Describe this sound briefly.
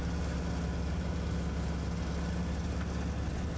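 A few light clinks of tools at a wheel.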